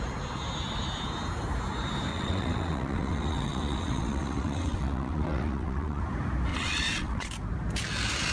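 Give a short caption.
Dickie Toys Mega Crane's electric motor and plastic gearing whirring as the remote-controlled tower crane swings a plastic pipe on its hook.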